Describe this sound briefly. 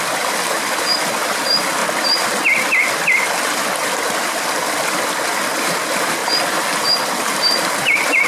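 Steady rush of flowing stream water.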